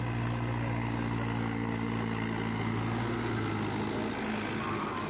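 Mahindra 575 DI XP Plus tractor's four-cylinder diesel engine running steadily with a deep hum while driving a rotavator through the soil, easing off slightly near the end.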